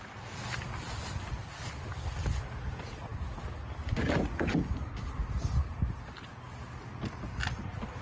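Footsteps over grass under a steady low rumble, then, about four seconds in, the Ram 1500 pickup's passenger rear door is unlatched and pulled open with two sharp clicks half a second apart.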